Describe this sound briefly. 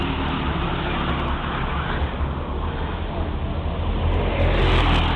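Several go-kart engines racing round the track, their pitch rising and falling as karts speed past and accelerate out of the corners, over a steady low rumble.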